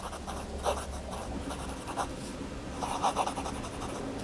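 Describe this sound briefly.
Sailor Pro Gear Slim fountain pen with a 21-karat gold medium-fine nib writing on notebook paper: scratchy nib strokes in short runs as letters are formed, with brief pauses between words.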